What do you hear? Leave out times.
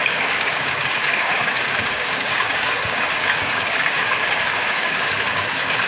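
Heavy tropical rain pouring down steadily in a dense, even hiss.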